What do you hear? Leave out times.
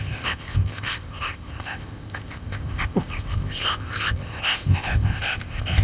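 French bulldog panting and sniffing in the grass, a run of short, irregular breaths, with scattered clicks and a few low thumps.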